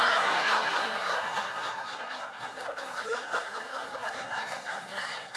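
Audience laughing, loudest at the start and dying down gradually.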